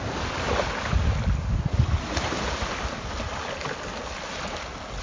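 Waves washing on the shore, with wind buffeting the microphone in gusts.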